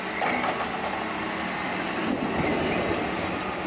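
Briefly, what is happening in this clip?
Volvo wheeled and crawler excavators working: diesel engines running steadily under load with hydraulic whine.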